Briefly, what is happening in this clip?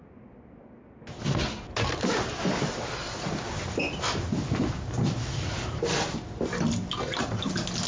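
Kitchen tap running into a stainless steel sink, filling a glass, among the knocks and clinks of dishes being handled at the counter.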